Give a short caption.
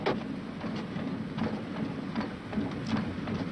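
Knocks and clunks from a just-stopped old open utility vehicle as its occupants get out.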